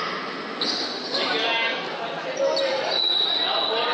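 Children's voices echoing in a large hard-floored hall, with a few short thuds of bare feet on the floor during a taekwondo pattern.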